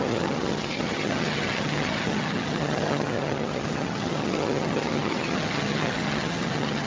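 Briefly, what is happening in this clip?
Mascletà firecrackers bursting in a dense, unbroken barrage of loud bangs and crackling.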